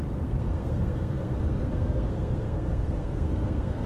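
Cab interior of a semi-truck at highway speed: steady low drone of the engine and road noise.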